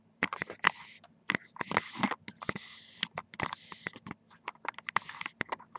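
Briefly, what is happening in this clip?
Crumpled wrapping paper rustling and crinkling as it is handled, in irregular crackling bursts with sharp crinkles throughout and a couple of brief pauses.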